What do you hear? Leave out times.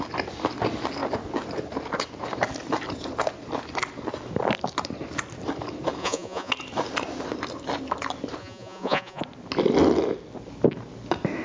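Close-miked chewing and crunching of roast duck rolled in a pancake, with chopsticks clicking and scraping on dishes.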